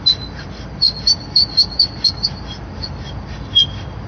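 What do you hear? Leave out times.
A series of short, high-pitched chirps or squeaks, about a dozen at uneven intervals.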